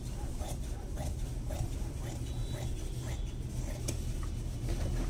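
Large tailoring scissors cutting through folded brocade blouse fabric on a table: a run of short snips, one sharper click about four seconds in, over a steady low hum.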